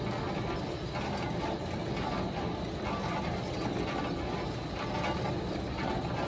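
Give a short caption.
TAB Wrapper Tornado 40-inch orbital stretch wrapper running, winding clear stretch film around a long package as the conveyor carries it through the ring. A steady mechanical running noise with a faint, steady high whine.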